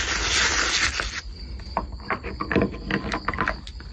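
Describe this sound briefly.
Stiff-bristled hand brush scrubbing a rusty ring-shaped toy tractor part in soapy water.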